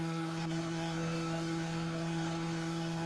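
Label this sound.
tractor engine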